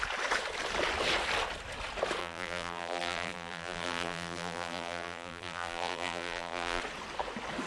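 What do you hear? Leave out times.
Small waves lapping and sloshing around a camera held just above shallow salt water, with wind buffeting the microphone in irregular gusts.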